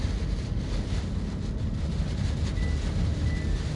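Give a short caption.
Heavy rain pelting a moving car's windscreen and roof, heard from inside the cabin, over a steady low rumble of the car on the wet road.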